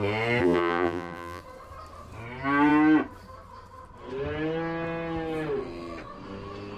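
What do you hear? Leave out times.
Cows mooing.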